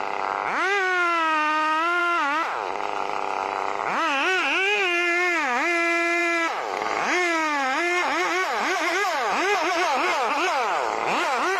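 Chainsaw cutting through a large tree trunk, its engine pitch dipping under load and climbing back again and again, with quicker swings near the end.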